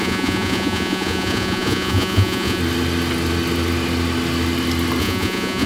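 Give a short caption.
Engine of a Caterpillar tracked asphalt paver running steadily up close, a loud even hum at a constant pitch.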